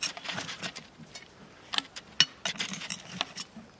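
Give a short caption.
Farrier's pincers levering a steel horseshoe off a hoof. The sound is an irregular run of sharp metallic clicks, creaks and scrapes as the shoe and its nails are worked loose.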